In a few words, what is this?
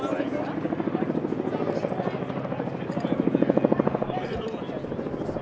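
helicopter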